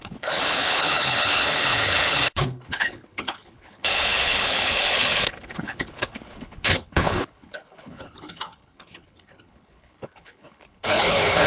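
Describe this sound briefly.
Electric drill boring holes through steel flat bar.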